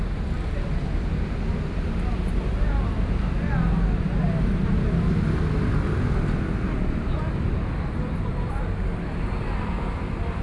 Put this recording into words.
Walking on the road, Environmental sounds, Traffic Sound, Binaural recordings